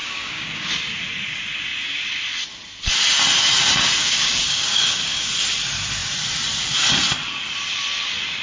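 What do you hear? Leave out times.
CNC plasma cutting torch cutting thin sheet metal.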